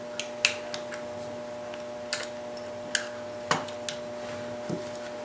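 Scattered light clicks and taps, about eight in all at irregular intervals, from handling a Smith & Wesson M&P polymer pistol frame and small tools on a workbench, over a faint steady hum.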